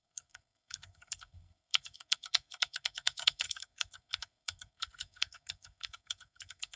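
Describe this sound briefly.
Typing on a Redragon mechanical keyboard: fast runs of key presses in several bursts broken by short pauses.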